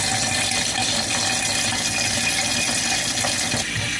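Frozen salmon fillet sizzling in olive oil in a covered frying pan: a steady hiss with scattered pops and crackles, dropping a little quieter near the end.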